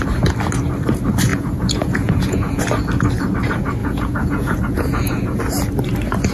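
Four-week-old husky puppies suckling from their mother, with faint, irregular wet smacking clicks, while the mother husky pants.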